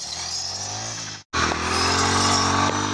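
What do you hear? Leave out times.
Petrol brush cutter with a reaper attachment running while cutting standing wheat, its engine note rising and falling over and over as the blade bites into the stalks.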